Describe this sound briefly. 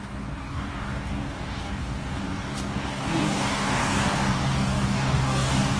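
A motor vehicle's engine humming low and steady with road hiss.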